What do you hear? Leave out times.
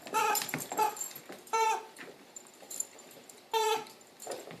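Rubber squeaky dog toy squeezed in a yellow Labrador's jaws as it chews, giving short squeaks of the same pitch at irregular intervals, the first one longest.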